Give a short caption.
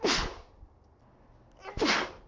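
A woman sneezing into a handkerchief.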